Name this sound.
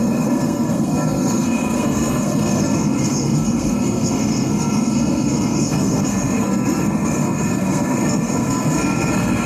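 forge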